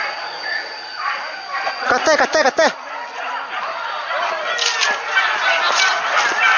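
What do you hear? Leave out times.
Hunting dogs barking and yelping, with people calling out over them.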